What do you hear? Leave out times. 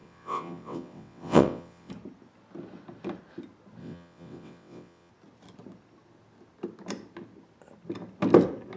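Hand rivet gun being squeezed again and again to set a 3/16-inch tri-grip rivet into an aluminium boat: a series of irregular clunks and clicks from the tool's handles and jaws.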